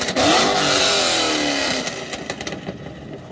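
A car engine is revved hard once about half a second in, and the revs fall away over a second or so. A few short pops come from the exhaust as it settles, and then the sound fades out.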